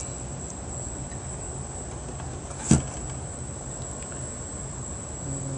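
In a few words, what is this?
power connector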